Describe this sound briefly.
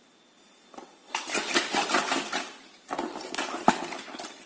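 Handling noise from a water-filled beach ball being brought to and pushed into the open drum of a front-loading washing machine, with water sloshing inside the ball.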